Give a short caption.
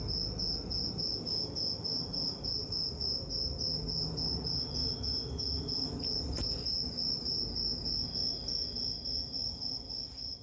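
An insect chirping steadily in a rapid, high-pitched pulse, over a low hum.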